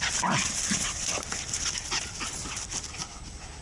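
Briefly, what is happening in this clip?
Two Jack Russell-type terriers playing, panting.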